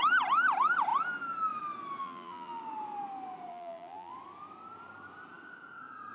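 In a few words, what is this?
siren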